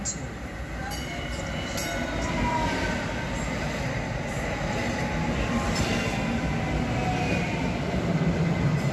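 DART light rail train running on the track at the station, getting steadily louder, with faint wheel squeal.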